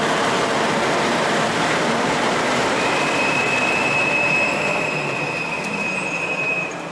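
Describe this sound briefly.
Mazda RX-8's rotary engine heard from inside the cabin at full throttle on a race track. It runs at high revs.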